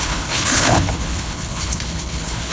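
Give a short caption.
Plastic cling wrap crinkling and stretching as it is pulled off the roll and wound around a tire, quiet and irregular with small crackles.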